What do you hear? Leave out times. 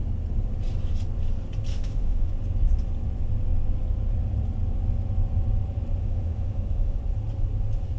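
Cabin noise of a van driving slowly.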